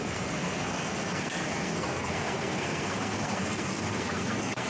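Steady hiss of water in a flooded street, with one faint click about one and a half seconds in.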